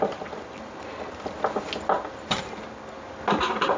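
Irregular knocks and clinks from handling a freshly wall-mounted medicine cabinet mirror, about half a dozen sharp taps with a quick cluster near the end, as its hold on the wall is tested.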